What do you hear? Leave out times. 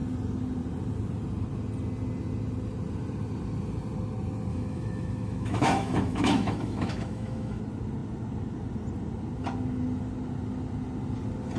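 Hitachi hydraulic excavator's diesel engine running steadily while digging, with a few sharp metallic clanks from the bucket and boom linkage.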